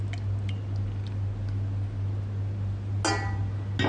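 Thick homemade cornstarch glue poured from a stainless steel saucepan into a glass jar, heard as scattered faint ticks over a steady low hum. About three seconds in, a single sharp, ringing metal clink.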